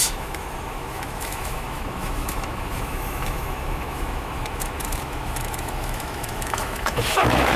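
Steady low road and engine rumble inside a car's cabin as it drives slowly over a wet, slushy street. Near the end, a windshield wiper sweeps across the glass with a loud, brief swish.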